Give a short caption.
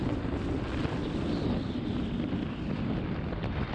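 Wind buffeting a small camera microphone: a loud, steady, gusting low rumble with hiss above it.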